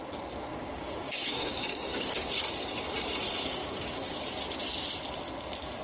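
Red-hot coil-spring steel knife blade quenched in a bucket: the quenchant hisses and sizzles loudly from about a second in, in surges, easing off near the end. This is the hardening quench of the blade.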